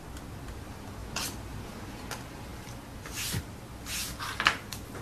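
Cardboard egg-box pieces being handled and moved about on a work surface: a few brief rustles and scrapes, with a sharp tap near the end.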